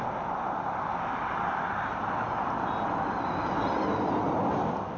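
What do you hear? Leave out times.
Car on the move: steady engine and road noise that swells and eases a few times.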